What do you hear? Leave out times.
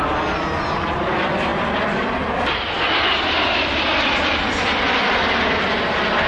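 Jet engines of a formation of BAE Hawk display jets flying past overhead: a continuous rushing jet noise whose tone sweeps as the aircraft pass.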